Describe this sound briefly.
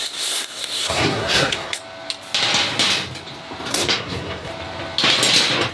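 Stick-welding arc crackling and hissing on steel plate in several bursts.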